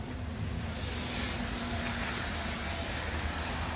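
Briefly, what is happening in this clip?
Jeep Wrangler engine idling steadily with the driver's door open.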